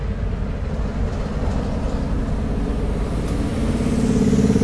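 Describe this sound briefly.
Diesel freight locomotive approaching.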